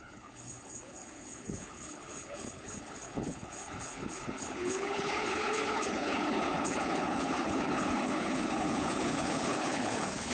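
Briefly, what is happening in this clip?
LMS Royal Scot class three-cylinder 4-6-0 steam locomotive No. 46100 and its train of coaches passing through a station.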